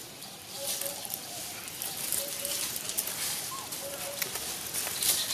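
Dry leaf litter rustling and crackling as macaques move and forage over it, in many small irregular ticks. A short mid-pitched call repeats about every second and a half in the background.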